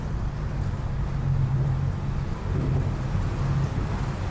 Giorgioupolis, Crete, inside the church
inside the church in the sea
Greece, 3 May 2019